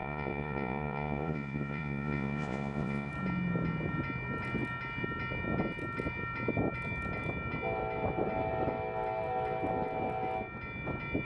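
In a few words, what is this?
train horn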